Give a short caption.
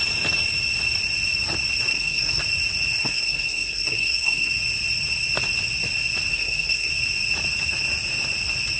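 Steady, high-pitched insect drone that holds one even pitch throughout, with faint scattered ticks and rustles of dry leaf litter over it.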